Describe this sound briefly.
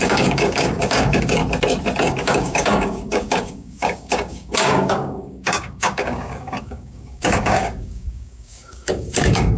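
Hand screwdriver turning screws into the sheet-metal mount of a new furnace draft inducer motor.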